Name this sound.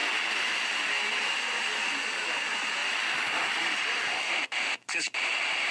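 radio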